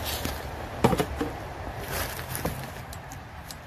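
Footsteps and rustling of someone walking through overgrown brush and scattered debris, with small irregular clicks and one sharp click about a second in.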